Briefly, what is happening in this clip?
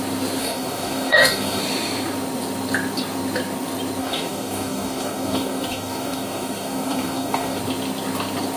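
Bottled ale being poured into a pint glass, faint against a steady low hum, with a few sharp glass clinks and knocks.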